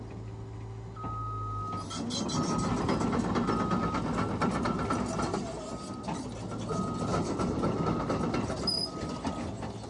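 Cat 320 Next Generation excavator's four-cylinder C4.4 diesel engine running, growing louder under hydraulic load from about one and a half seconds in as the machine works a pile of concrete and rock rubble. A single-pitch warning alarm beeps on and off at uneven intervals.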